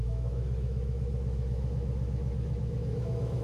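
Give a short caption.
2018 Ford Mustang GT's 5.0-litre Coyote V8 idling on a freshly loaded tune, heard from inside the cabin.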